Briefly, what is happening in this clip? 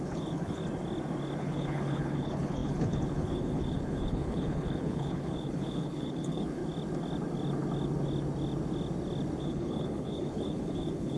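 Insects chirping in a steady, evenly pulsing rhythm over a low, steady hum.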